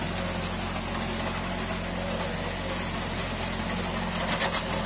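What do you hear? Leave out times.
John Deere 3036 EN tractor's diesel engine running steadily under load as it drives a rotavator tilling the soil.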